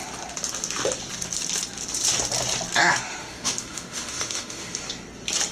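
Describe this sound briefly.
Plastic film crinkling and rustling as it is cut and peeled off tubes of raw ground beef in a stainless steel bowl, in irregular crackles with a few sharper knocks.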